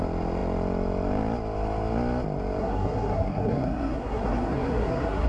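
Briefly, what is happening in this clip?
2003 Honda CRF450 dirt bike's single-cylinder four-stroke engine under way off-road, the revs rising and falling with the throttle.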